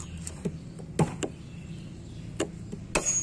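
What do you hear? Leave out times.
A steel wood chisel is struck repeatedly with a hammer, cutting a notch in a hardwood block for a wood joint. The sharp taps come in quick runs of several strikes with pauses between, and many strikes carry a short high metallic ring.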